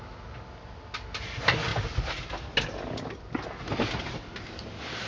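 Irregular knocks, clicks and rustling from handling and movement inside a truck cab, starting about a second in.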